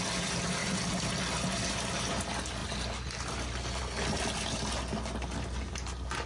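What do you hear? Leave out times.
Wine-kit juice concentrate pouring from its plastic bag into a plastic bucket of water.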